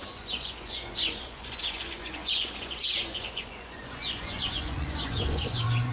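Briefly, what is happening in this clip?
Birds chirping steadily in quick short notes.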